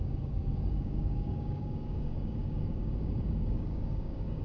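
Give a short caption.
Steady low rumble of a car's engine and tyres, heard from inside the cabin while driving, with a faint whine that rises slowly in pitch.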